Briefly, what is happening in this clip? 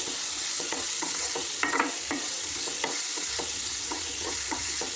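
Chopped onions sizzling steadily in hot oil in a kadai while a spatula stirs them, with frequent short scrapes and knocks of the spatula against the pan.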